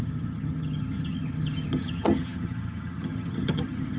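Sharp knocks on a plastic folding table as a live snake is pinned and struck against it: one right at the start and a louder one about two seconds in, with fainter taps between, over a steady low hum.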